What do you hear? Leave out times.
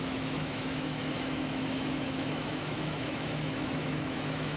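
Chocolate-production machinery running steadily on a test run: an even mechanical noise with a constant low hum and a faint high whine.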